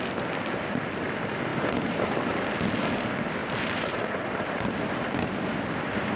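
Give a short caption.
Fireworks going off in large numbers: a continuous dense crackle and rumble, punctuated by frequent sharp bangs at irregular intervals.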